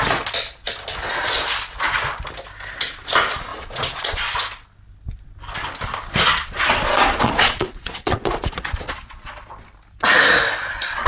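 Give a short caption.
Cardboard box rustling and scraping over a wooden floor in irregular bursts as a cat pushes and wriggles into it and shoves it along, with brief pauses.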